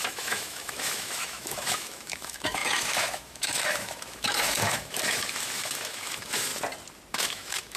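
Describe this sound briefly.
Dry, woody garden cuttings rustling and crackling as they are forked out and chopped, with many sharp snaps and clicks.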